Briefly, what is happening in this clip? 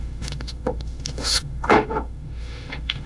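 Several sharp metallic clicks as a folding pocket knife's blade and lock are worked and the blade is folded shut.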